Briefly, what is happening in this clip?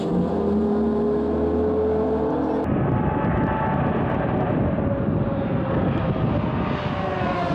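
Pagani Zonda Revolucion's 6.0-litre V12 running hard on track. Its pitch climbs through the gears with sharp drops at each upshift.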